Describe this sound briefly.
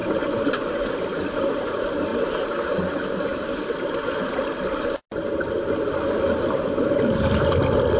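Muffled underwater gurgling and rumbling of scuba divers' exhaled bubbles, heard through the water.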